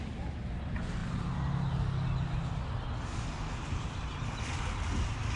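Steady outdoor din of a large flock of birds chattering together, mixed with the low hum of a vehicle engine that fades in about a second in, drops away around three seconds, and returns near the end.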